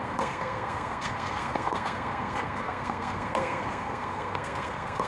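Tennis ball struck back and forth by rackets in a rally: four sharp pops about a second and a half apart, over a faint steady background hiss.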